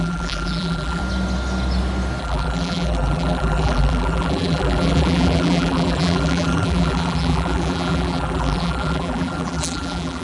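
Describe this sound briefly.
Outdoor yard ambience: a low hum that comes and goes.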